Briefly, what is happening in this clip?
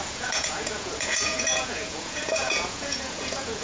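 A small stainless-steel container, held in a Pekingese puppy's mouth, clinking and knocking against a wooden floor.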